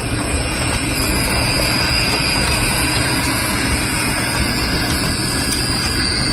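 HO scale Athearn Genesis SD80MAC model diesel locomotive running along the track: a faint, steady hum and whine of its electric motor and gears with a soft hiss of wheels on rail, and a faint click about two and a half seconds in.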